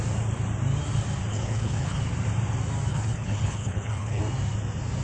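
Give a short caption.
Small boat motor running steadily at a constant low drone, pushing a wooden river boat along.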